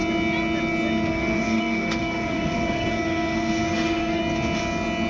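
Steady electrical hum with several fixed overtones from a Tramway Français Standard tram's onboard equipment, heard from inside the car over a low rumble. A single sharp click about two seconds in.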